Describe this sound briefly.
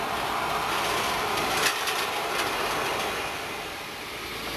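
Small fishing catamaran's engine running as the boat comes in fast across the water, with the rush of spray and wash off the hull.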